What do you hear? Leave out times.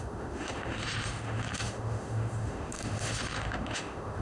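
Pages of a Bible being leafed through: faint, irregular paper rustling and flicking.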